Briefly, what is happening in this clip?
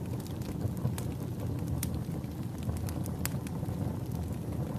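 Wood fire crackling: irregular sharp pops and snaps over a steady low rumble of the flames.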